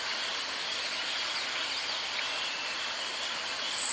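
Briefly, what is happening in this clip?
Steady outdoor ambience of insects chirring, an even high hiss with no break.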